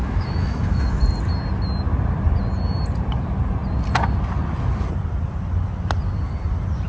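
Wind rumbling steadily on the microphone on an open golf green, with a bird chirping in short high notes. A single sharp click about halfway through, the putter striking the golf ball.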